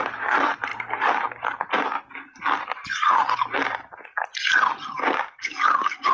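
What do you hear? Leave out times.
Refrozen shaved ice being bitten and chewed in big mouthfuls close to a clip-on microphone: a fast run of crisp crunches, with short pauses between bites.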